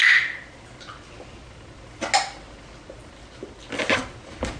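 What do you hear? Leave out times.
Scattered handling noises of a person moving on a floor mat and getting up.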